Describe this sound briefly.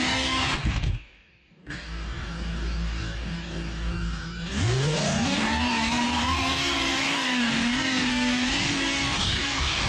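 GEPRC CineLog 35 cinewhoop's motors and ducted propellers whining, the pitch wavering with throttle.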